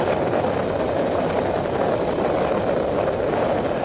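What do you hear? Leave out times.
Steady rushing wind noise on a moving action camera's microphone, mixed with traffic from the road alongside.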